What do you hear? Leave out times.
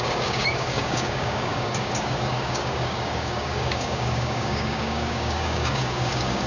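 Scattered light clicks and rattles as a bicycle's rear wheel is worked free of the frame's dropouts. Under them runs a steady low hum.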